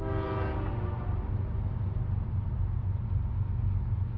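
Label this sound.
train horn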